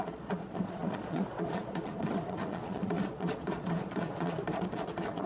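A hand rubbing a pad against the hard plastic inner wall of an ice chest, quick irregular scratchy strokes a few times a second that stop abruptly at the end.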